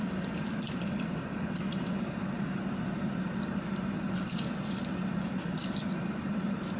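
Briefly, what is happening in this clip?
Close-up eating sounds of a breadstick dipped in marinara sauce: soft, wet biting and chewing with small crackly clicks.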